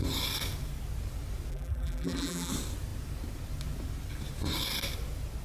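Embroidery needle and thread going through cross stitch Aida cloth: three stitches about two seconds apart, each a small click as the needle pops through, followed by a short rasping swish as the thread is pulled tight.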